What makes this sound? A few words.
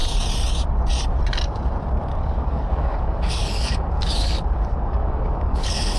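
spray can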